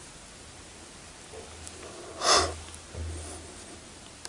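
A man's single audible breath through the nose, picked up close by a lectern microphone about halfway through, followed by a soft low bump; otherwise the room is quiet.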